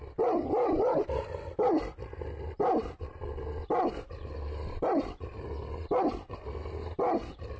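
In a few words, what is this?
dog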